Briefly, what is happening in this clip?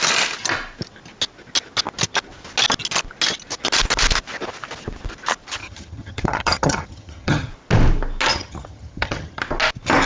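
LEGO bricks clicking and knocking against each other and the tabletop as pieces are picked up with metal tweezers and pressed together.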